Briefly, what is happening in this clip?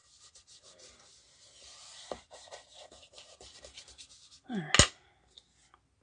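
Ink blending tool rubbed in short strokes along the edges of file-folder card, a soft scuffing that comes and goes, with a single sharp knock late on.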